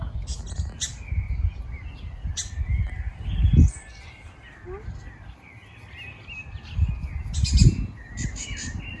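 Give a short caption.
Birds chirping in short, scattered calls over a low rumbling background.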